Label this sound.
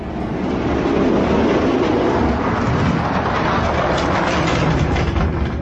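toy trucks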